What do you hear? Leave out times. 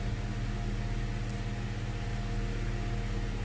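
Steady low electrical hum with a constant hiss, as from a fan or appliance motor.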